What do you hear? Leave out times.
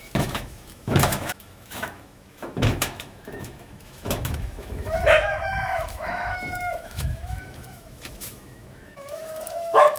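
A rooster crowing several times, over rustling, scraping and knocks as vines and debris are pulled aside by hand.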